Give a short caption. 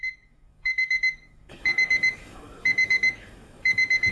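Alarm clock beeping.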